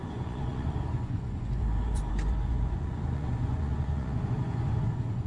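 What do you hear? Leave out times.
Semi-truck's engine and road noise heard inside the cab while driving, a steady low drone that swells and eases several times.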